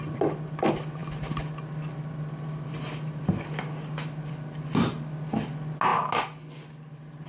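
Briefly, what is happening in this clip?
Kitchen clatter.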